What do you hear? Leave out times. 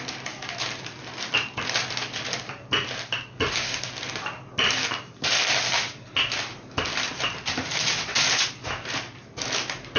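Wooden rolling pin pushed back and forth over baking paper laid on scone dough, the paper rustling and crinkling in irregular strokes.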